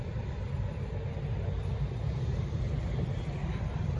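Wind buffeting the phone's microphone: a steady, loud low rumble with a hiss above it.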